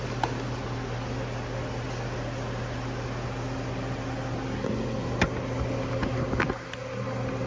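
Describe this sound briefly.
Engine-driven 800-amp Air Pak welding machine running steadily with a constant hum, broken by a few sharp clicks.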